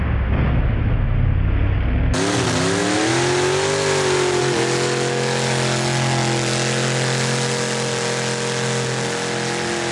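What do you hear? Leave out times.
Mud-bog truck engine running at full throttle as the truck plows through a mud pit.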